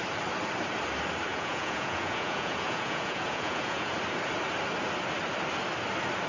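Tsunami surge of floodwater rushing past houses: a steady, even rush of turbulent water, fading in at the start.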